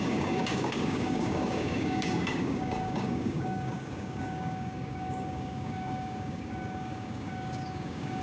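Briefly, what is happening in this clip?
Diesel locomotive No. 4222 and its passenger coaches passing at close range: a heavy engine and wheel rumble with wheels clacking over rail joints.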